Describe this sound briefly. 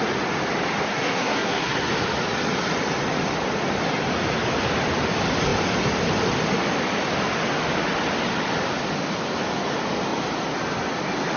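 Sea surf washing onto a beach.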